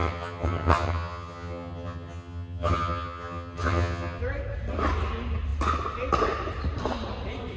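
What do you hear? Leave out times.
Pickleball paddles striking a plastic ball and the ball bouncing on a hard court, many sharp pops scattered irregularly, in a large indoor hall.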